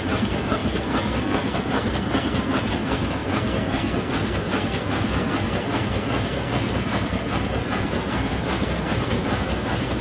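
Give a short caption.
Pacer-356SUP stand-up pouch making machine running at production speed, making zippered pouches.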